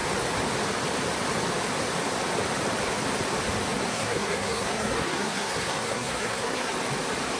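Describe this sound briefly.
Water rushing steadily through a breach in a beaver dam, the pond draining out through the gap in white rapids.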